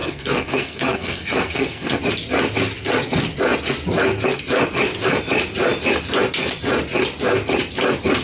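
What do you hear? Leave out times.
Stone mano scraping back and forth over a stone metate, grinding dried red chiles and salt into a paste, in a quick, even rhythm of rasping strokes.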